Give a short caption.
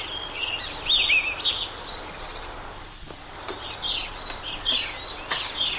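Blue tits and great tits, adults with fledgling young, chirping without pause in dense, overlapping short high calls.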